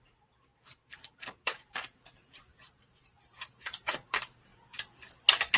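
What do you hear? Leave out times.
A deck of tarot cards being shuffled and handled.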